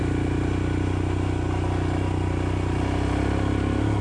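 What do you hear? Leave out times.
Single-cylinder motorcycle engine running steadily under way at speed.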